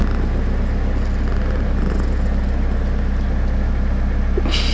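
Domestic cat purring close by: a steady low rumble with a fine, even pulse. A brief breathy hiss near the end.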